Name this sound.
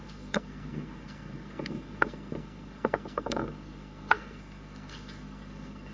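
clicks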